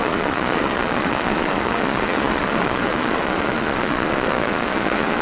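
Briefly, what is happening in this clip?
Steady rush of a small mountain stream cascading down a rocky channel, an even, unbroken water noise.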